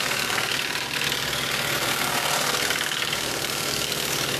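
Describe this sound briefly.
OXXN OX-8100 PTO-driven wood chipper, with hydraulic feed rollers, chewing steadily through branches and a leafy limb while the tractor engine runs under load.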